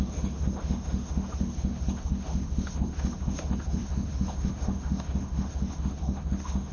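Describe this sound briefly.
Motorboat engine running steadily, a low, even, fast-pulsing thud that does not change in speed.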